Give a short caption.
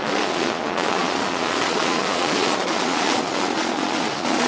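Monster truck engines running hard and revving, rising and falling in pitch, over a steady wash of noise as the trucks drive over cars.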